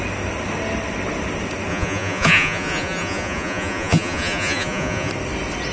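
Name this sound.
knife chopping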